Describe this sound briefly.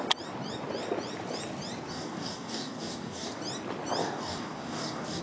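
Harbour water lapping against a stone sea wall, with wind on the microphone, as a steady rushing wash.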